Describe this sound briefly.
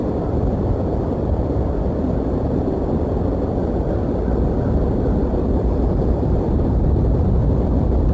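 Steady low outdoor rumble with wild birds calling.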